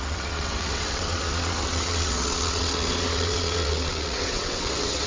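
Steady low rumble of motor traffic, like an engine running close by, under an even hiss of road noise.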